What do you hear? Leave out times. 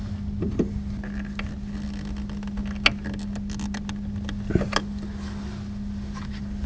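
Scattered light clicks and taps of an aluminum bracket and its screw being fitted onto a plastic brake fluid reservoir.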